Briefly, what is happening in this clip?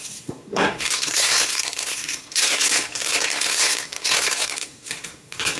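Clear plastic packaging bags crinkling and rustling as boxed accessories are lifted out and handled, in irregular bursts with short pauses, along with the rustle of a cardboard box lid.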